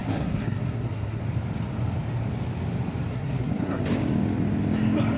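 Mixed road traffic passing: cars, motorcycles and trucks, engines and tyres on the road. About three and a half seconds in, one engine's hum comes up and holds to the end.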